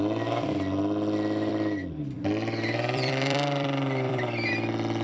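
Infiniti G-series coupe's V6 engine revved hard and held at high revs, with a brief dip about one and a half seconds in before climbing straight back up and holding, in a burnout attempt.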